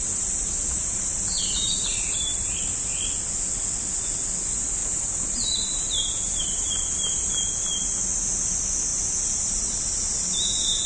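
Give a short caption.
A steady, unbroken high-pitched insect chorus.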